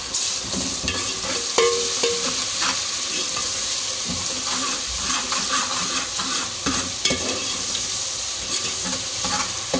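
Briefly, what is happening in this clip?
Sliced onions and freshly added ginger-garlic paste sizzling steadily in hot oil in a metal pot, stirred with a steel ladle that knocks and scrapes against the pot.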